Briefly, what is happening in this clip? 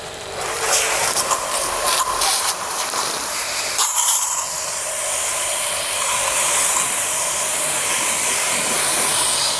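JPT 1800-watt electric pressure washer running, its water jet spraying and hissing against a car's body as it rinses off foam.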